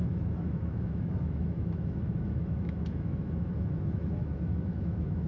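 Cabin noise inside a Boeing 737-700 during its climb after takeoff, heard from a window seat beside the wing: the CFM56-7B turbofans and the airflow make a steady, loud low rumble.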